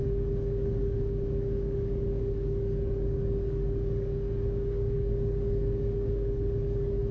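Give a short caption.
Robinson R22 helicopter heard from inside the cockpit during a straight-in autorotation.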